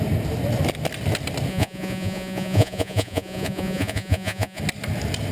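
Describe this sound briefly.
A steady low rumble.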